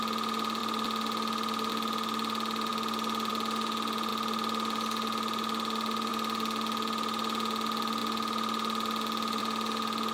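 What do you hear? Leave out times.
8mm film projector running: a steady motor hum and whir with an unchanging pitch over a hiss.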